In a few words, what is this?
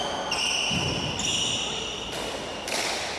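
shoe squeak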